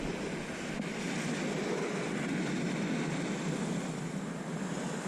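Ocean surf washing onto a sandy beach, with wind on the microphone and one sharp click about a second in.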